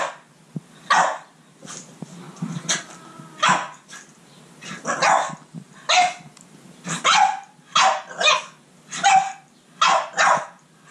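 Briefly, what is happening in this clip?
Boston Terrier barking at a cat.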